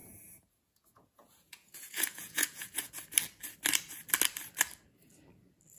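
Kitchen handling sounds: a quick, irregular run of about a dozen sharp clicks and scrapes, starting about one and a half seconds in and stopping about four and a half seconds in.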